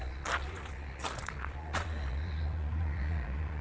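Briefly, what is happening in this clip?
Footsteps of a person walking: a few uneven steps on rough ground.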